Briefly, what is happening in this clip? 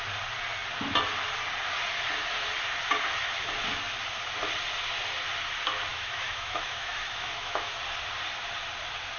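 Capsicum and onion sizzling in hot oil in a metal kadhai while a slotted spatula stirs them and strikes the pan.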